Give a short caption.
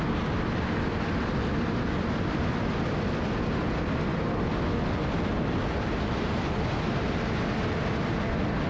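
Sport compact race car running at racing speed, heard on board: a steady, loud engine note buried in heavy wind and road noise.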